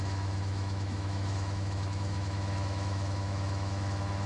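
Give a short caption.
Magni M24 gyroplane's engine and pusher propeller running at takeoff power through the takeoff roll and climb-out, a loud steady hum heard from inside the cockpit.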